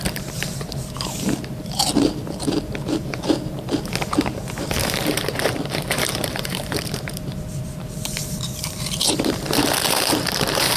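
A person crunching and chewing Zapp's kettle-style potato chips with the mouth closed, in short scattered crunches. About nine and a half seconds in, a louder and denser burst of crackling follows.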